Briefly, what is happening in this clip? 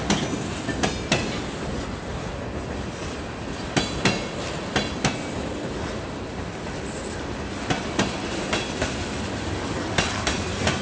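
Freight cars of a passing train rolling by: a steady rumble of steel wheels on rail, broken by sharp clicks that come in quick groups as the wheel sets cross rail joints.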